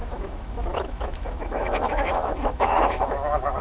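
Meerkats calling close to the microphone while they squabble over food, a rough, nasal chatter that grows busier in the second half.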